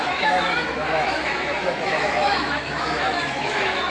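A man speaking into a handheld microphone, with chatter from people around him.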